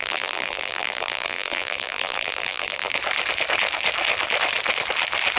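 Ice cubes rattling hard inside a cocktail shaker being shaken, a fast, unbroken run of clattering strikes against the shaker walls, chilling a mango margarita mix of muddled mango, tequila, triple sec, lime juice and simple syrup.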